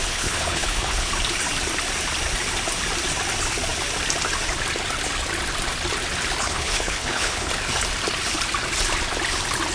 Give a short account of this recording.
Paseo por los alrededores de la casa, Grillos, Cigarras y campanas